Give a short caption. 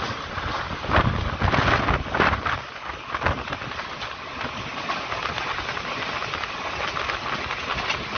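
Train running along the track.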